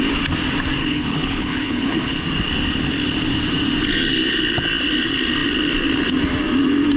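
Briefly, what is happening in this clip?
Motocross bike engine at race pace, heard from on the bike, its pitch rising and falling as the throttle opens and closes.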